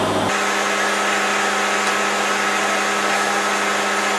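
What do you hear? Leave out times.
Steady electrical hum over a faint hiss: room tone, with no distinct events.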